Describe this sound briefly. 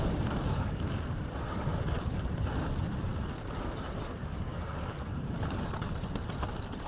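A mountain bike descending a dirt trail at speed.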